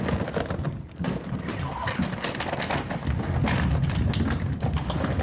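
Crinkling of a foil toy-pack wrapper and squishing as hands work it out of a giant squishy ball filled with water beads: an irregular crackly rustle with many sharp ticks.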